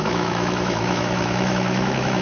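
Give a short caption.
Engine idling steadily with a low hum.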